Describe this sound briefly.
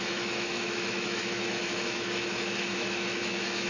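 CNC milling machine taking a light finishing pass with a quarter-inch end mill at about 4,000 RPM, under flood coolant: a steady spindle whine over the hiss of cutting and coolant spray.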